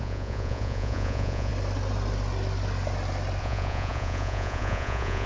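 Diesel engine of a mini excavator running steadily with a low hum, over the constant rush of a shallow river running over rocks. A single sharp knock comes right at the start.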